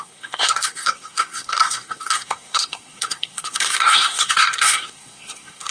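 Fingers picking at and prying the inside of a small plastic battery case: irregular light clicks and scratchy crackles of plastic, with a denser stretch of scraping about three and a half seconds in.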